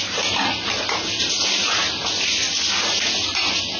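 A steady high-pitched hiss, with faint fragments of voices and a few small clicks.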